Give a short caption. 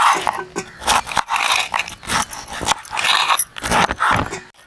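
Knife slicing through ripe pineapple on a wooden chopping board: a run of irregular crunching cuts.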